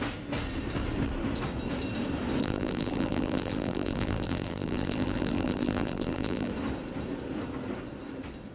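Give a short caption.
Cable car running along with a steady rumble and a rattle of clicks.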